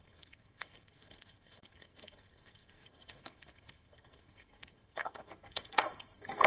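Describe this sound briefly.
Hands fitting small metal parts of a 1978 Honda ATC 90: the spring-loaded pedal linkage and cable ends. Irregular clicks, clinks and short rattling bursts.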